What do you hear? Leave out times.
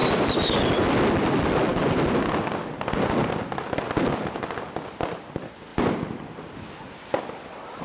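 A heap of assorted firecrackers and crackling ground fireworks going off together.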